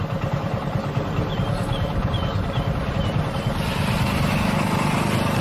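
A small engine, likely a motorcycle's, running close by with a dense low rumble that grows louder about three and a half seconds in. A few faint high chirps sound over it in the first half.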